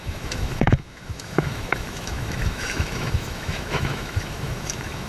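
Sharp knocks of a hand and spinning reel handling right at the camera microphone, one at the start and a louder cluster just under a second in, then a couple of lighter clicks, over a low, even wash of water lapping at the rocks and wind.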